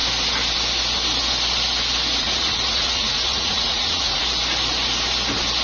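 Steady hiss with a constant low hum underneath, unchanging throughout, with no distinct events.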